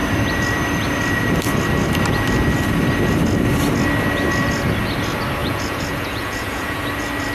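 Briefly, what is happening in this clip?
Airliner engines running as the aircraft passes: a steady hum with a high whine over it.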